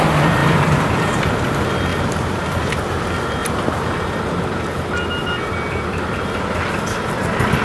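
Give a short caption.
Decorated diesel trucks driving slowly past and pulling away, engines running at low speed.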